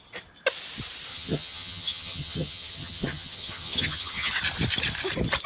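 Garden hose spray nozzle hissing, starting abruptly about half a second in, with repeated soft snaps and gulps as a Shiba Inu bites at the jet of water.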